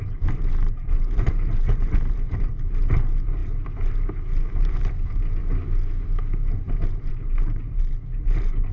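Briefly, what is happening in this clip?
Off-road vehicle driving over rough, rutted dirt.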